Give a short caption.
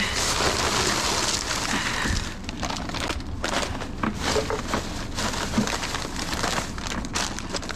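Plastic trash bags rustling and crinkling steadily as hands dig through them, with frequent small crackles and knocks of packages.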